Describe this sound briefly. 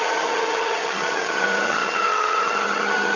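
Delta 3D printer running a print: its stepper motors whine, the pitch gliding slowly up and down as the print head moves, over a steady mechanical hum.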